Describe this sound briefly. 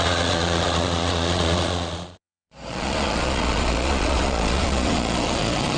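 Traffic on a steep hairpin.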